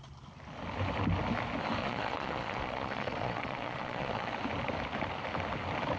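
Crinkly rustling of a nylon sleeping pad (Insulated Static V Recon) being handled right against the phone's microphone, starting under a second in, with a dull knock shortly after.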